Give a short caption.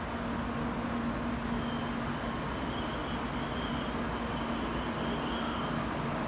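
N700-series Shinkansen train pulling slowly into the platform to stop, its running noise growing steadily louder as the front cars draw alongside.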